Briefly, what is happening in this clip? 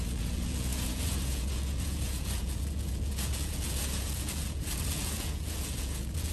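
Typhoon wind and heavy rain battering a moving car, heard from inside.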